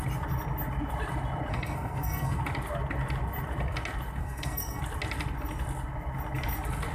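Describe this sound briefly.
Inside a moving vehicle: a steady low engine and road rumble with frequent light, irregular rattling clicks from the body and fittings.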